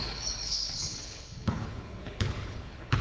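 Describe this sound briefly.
Basketball dribbled on a sports-hall floor.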